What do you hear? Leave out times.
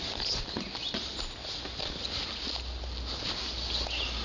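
Footsteps rustling and crunching through dry fallen leaves and snapping small twigs on a forest floor, with faint high bird chirps now and then.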